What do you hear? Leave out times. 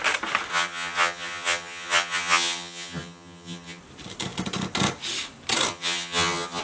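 Scissors cutting through brown kraft paper.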